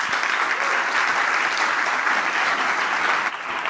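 Audience applauding at the end of a talk, starting suddenly and easing off a little near the end.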